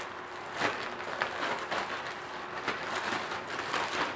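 Clothing and its packaging rustling and crinkling in irregular bursts as a newly delivered garment is unpacked and handled.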